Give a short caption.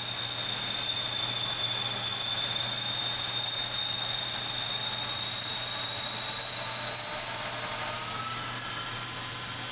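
A 450-size electric RC helicopter hovering: a steady high motor-and-gear whine over the whoosh of the rotor.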